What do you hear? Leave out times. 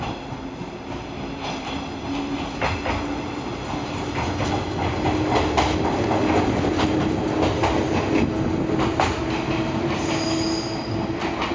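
107 series electric train pulling out and accelerating past, its motors giving a whine that slowly rises in pitch over repeated wheel clacks on rail joints and points.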